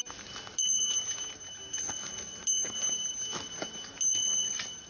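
A small bear bell carried by a walking hiker, jingling with each stride: a clear, high ring that sounds again in repeated bursts about once a second. Footsteps on a dry, leaf-covered dirt trail come in between the rings.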